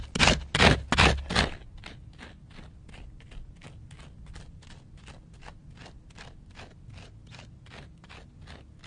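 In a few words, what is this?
digging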